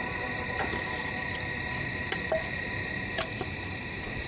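Crickets chirping at night in a steady, pulsing rhythm, with a few faint clicks and taps.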